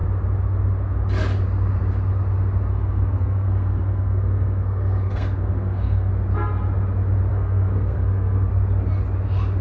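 Steady low electrical hum and even running noise inside an E235-1000 series electric train, with a few sharp clicks and a brief tone about six seconds in.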